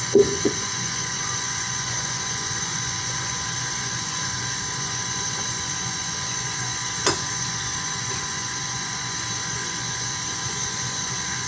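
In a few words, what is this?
water pouring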